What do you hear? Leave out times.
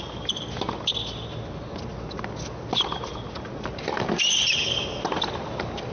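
Tennis rally on a hard court.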